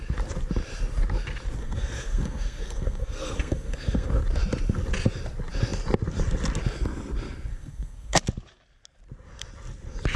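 Handling and movement noise from a chest-mounted camera on a plate carrier as the wearer moves over rough ground: a steady rumble of rubbing with many rapid clicks and knocks. It drops away briefly about eight and a half seconds in, then resumes.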